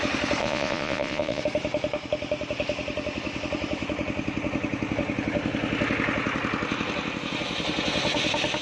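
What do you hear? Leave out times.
Engine-driven homemade circular sawmill running steadily while its large blade rips a waru log lengthwise.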